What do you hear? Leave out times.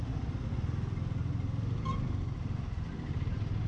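Motorcycle engine running steadily at road speed while riding, a continuous low rumble.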